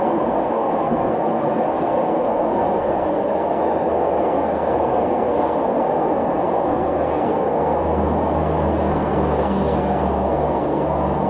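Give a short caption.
Passenger coaches of an express train running through a station at speed without stopping: a steady, loud rush of wheels on rail.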